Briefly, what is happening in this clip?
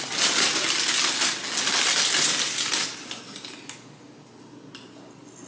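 Dry oats poured from a cardboard box into a glass jar.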